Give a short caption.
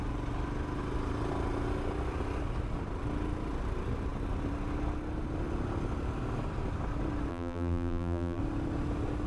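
Royal Enfield Himalayan's single-cylinder engine pulling away and accelerating up through the gears.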